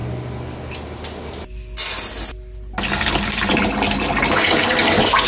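Tap water running into a stainless steel bowl of rice in a sink to rinse it. It starts about one and a half seconds in with a brief loud gush, breaks off, then runs on steadily, with hands swishing the rice in the water near the end.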